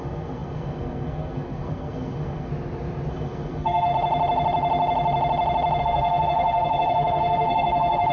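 Platform departure bell ringing for about four and a half seconds, a loud, fast-trilling electric tone that starts about three and a half seconds in and cuts off suddenly. Under it runs the steady hum of the stopped Shinano Railway 115 series train.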